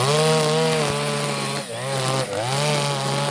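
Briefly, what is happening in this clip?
Backpack brush cutter engine running at high revs.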